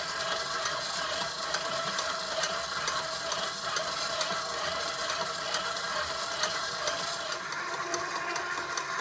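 KitchenAid tilt-head stand mixer running steadily on its dough hook, kneading stiff bread dough in a stainless steel bowl, with light clicking throughout. The dough is partway through a ten-minute knead.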